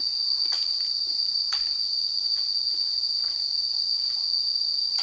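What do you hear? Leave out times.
A steady, high-pitched drone of insects, unbroken, with a few faint clicks and taps here and there.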